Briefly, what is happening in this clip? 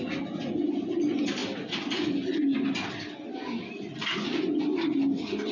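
Several caged beauty homer pigeons cooing, their low, repeated coos overlapping continuously, with short scratchy noises in between.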